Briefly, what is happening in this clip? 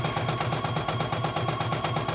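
CNY E900 portable computerized embroidery machine stitching a test design: a fast, even clatter of needle strokes that keeps a steady pace throughout.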